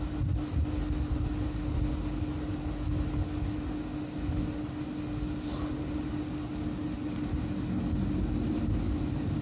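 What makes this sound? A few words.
hum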